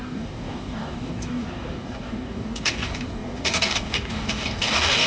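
Longarm quilting machine sewing a half-inch basting stitch. A single click comes about three seconds in, then a quick run of ticks, then a short burst of stitching about five seconds in.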